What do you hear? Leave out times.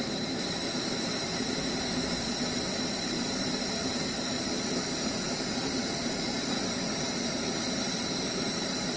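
Gas torch flame burning with a steady roaring hiss while refrigerator tubing is brazed.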